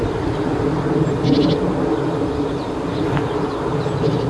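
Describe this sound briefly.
Distant class 01 steam locomotive working, heard as a steady low rumble with no distinct chuffs.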